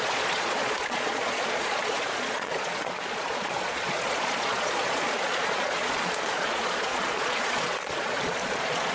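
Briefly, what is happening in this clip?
Shallow rocky stream rushing over stones, a steady hiss of running water, with a scattering of short sharp knocks as hands shift stones in the water around a bamboo fish trap.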